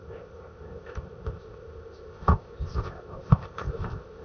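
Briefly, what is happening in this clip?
Kitchen knife slicing a fried fish cake into strips on a wooden cutting board, the blade knocking against the board with each cut. The knocks come irregularly: one.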